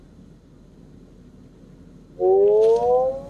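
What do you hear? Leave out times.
Building fire alarm evacuation tone.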